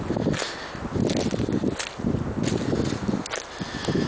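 Footsteps crunching through dry leaf litter and pine needles on a woodland floor: several irregular rustling, crackling steps, with a few sharp snaps near the end.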